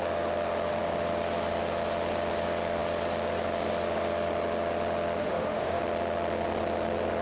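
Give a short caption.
Gyroplane engine running steadily in flight, heard close on board.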